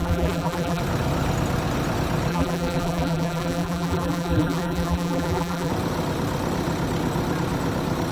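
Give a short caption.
JCB backhoe loader's diesel engine running steadily.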